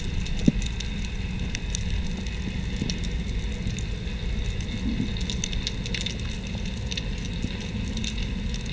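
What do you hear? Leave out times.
Underwater ambience heard through a camera housing on a rocky reef: a constant crackle of scattered sharp clicks over a low rumble, with a handful of louder knocks.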